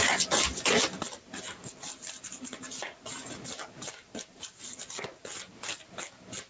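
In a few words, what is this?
playing cards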